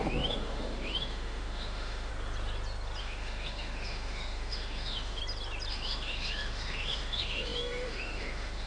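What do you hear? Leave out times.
Many songbirds singing and chirping together from the riverbanks.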